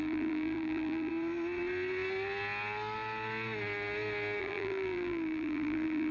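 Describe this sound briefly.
Kawasaki ZX-6R 636 inline-four engine revving high on a race track, heard from on board.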